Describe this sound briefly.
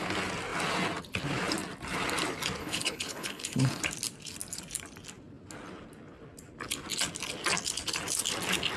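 Strings of brass 5-yen coins clinking and rattling against each other as they are rubbed by hand in a plastic basin of water, with water swishing.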